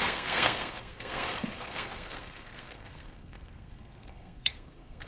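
A plastic bag crinkling and rustling as hands work inside it, fading out over the first second or two, then quiet room tone with one sharp click near the end.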